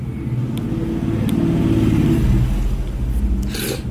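Low rumble of a passing motor vehicle, swelling to a peak around the middle and fading again.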